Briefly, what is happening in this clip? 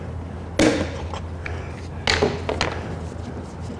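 Quick-release bar clamps being loosened and taken off a glued oak lamination: clicks of the release triggers and sharp clacks and knocks as the clamps and jaws hit the wooden jig and bench.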